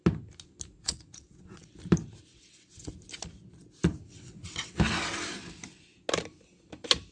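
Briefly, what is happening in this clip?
Irregular clicks, knocks and thunks of metal parts being handled: crimp dies and jaw parts of a Milwaukee M18 cordless crimper being removed and fitted, with a few short scrapes, and the tool bumped and turned over on the bench.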